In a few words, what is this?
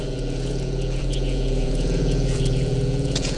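shovel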